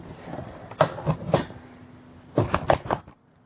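Handling noise from a camera being picked up and moved closer to the work: a series of short knocks and bumps, with a brief hush a little past the middle.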